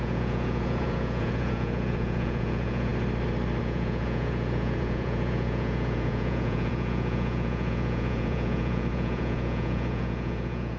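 Diesel engine of an RK55 compact tractor running steadily at a constant speed, with the backhoe mounted.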